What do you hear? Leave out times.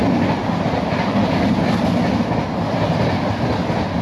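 Express train passing at speed. The locomotive horn sounds a short blast.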